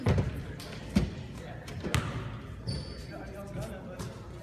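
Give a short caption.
Basketball game on a hardwood gym floor: the ball bouncing in sharp knocks, sneakers squeaking, and spectators and players talking and shouting, all echoing in the hall.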